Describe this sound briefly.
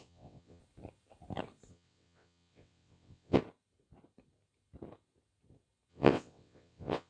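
Close-up biting and chewing of a glazed ice cream bar.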